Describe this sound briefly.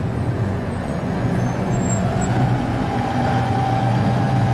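Road traffic noise heard from inside a car in slow city traffic.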